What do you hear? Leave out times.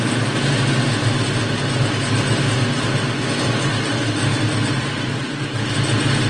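Boxford lathe running steadily, its motor and gear train turning a small part against the cutting tool.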